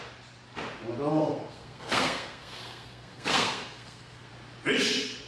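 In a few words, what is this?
slap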